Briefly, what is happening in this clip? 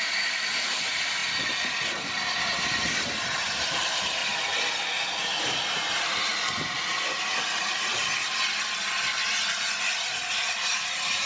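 LNER Class A4 steam locomotive moving slowly along the rails.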